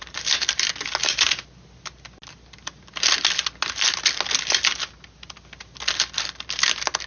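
A Pyramorphix twisty puzzle being turned fast by hand through an algorithm: rapid plastic clicking and clacking in three runs of about two seconds each, with short pauses between.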